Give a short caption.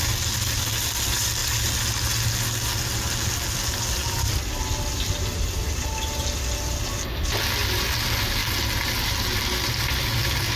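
Flour-breaded shrimp frying in hot olive oil, a continuous crackling sizzle.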